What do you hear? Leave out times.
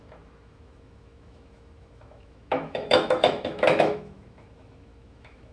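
Aluminium parts clinking and knocking against the metal carriage plate of a DIY CNC router as they are fitted by hand.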